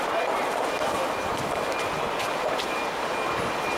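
Footsteps on a paved walkway, a few sharp steps at uneven intervals, over steady outdoor background noise with indistinct distant voices.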